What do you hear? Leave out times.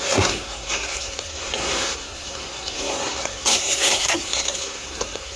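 Irregular rustling and crunching of dry material.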